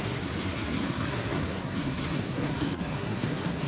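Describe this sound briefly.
Freight cars rolling past at close range.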